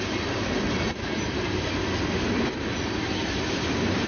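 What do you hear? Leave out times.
Loaded coal train's hopper cars rolling past.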